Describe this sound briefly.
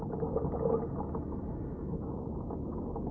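Muffled underwater sound around a scuba diver: a steady low rumble with faint crackling and no high sounds at all.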